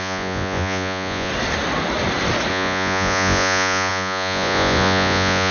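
Surf washing onto a sandy beach, with wind buffeting the microphone.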